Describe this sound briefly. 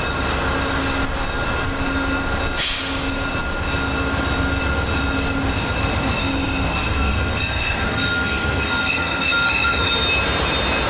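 VIA Rail GE P42DC diesel locomotive and its passenger coaches rolling past slowly as the train brakes for a station stop.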